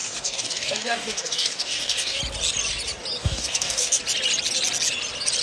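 A cage full of young budgerigars chirping and chattering together. There is a low rumble about two seconds in and a sharp low thump a second later.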